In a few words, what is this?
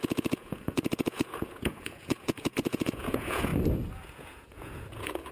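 paintball marker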